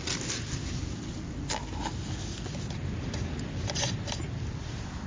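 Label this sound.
aluminium foil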